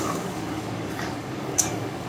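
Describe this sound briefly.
A spatula stirring sugar into cooked rice in a stainless steel pan: soft scraping, with about four sharp clinks of the spatula against the pan, over a steady low hum.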